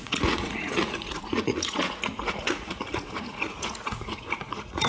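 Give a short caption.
Close-miked sounds of several people eating: chewing and mouth sounds, with chopsticks and spoons clicking against ceramic bowls and plates.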